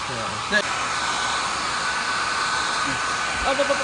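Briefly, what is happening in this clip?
Handheld hair dryer running steadily, blowing on a freshly bathed puppy's wet fur: a steady rush of air with a faint whine in it.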